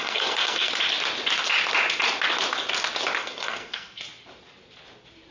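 A small audience applauding, a dense patter of many hands clapping that starts suddenly, runs for about four seconds and then dies away.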